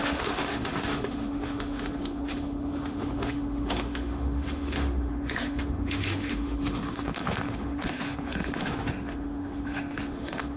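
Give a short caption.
Irregular light clicks and knocks of kitchen utensils being handled while cooking, a few sharper knocks standing out, over a steady hum.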